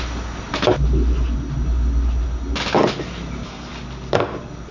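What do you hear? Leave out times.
Kitchen food-prep handling sounds: food packaging crinkling and tearing, with sharp clicks and knocks of things set down on the counter and stovetop.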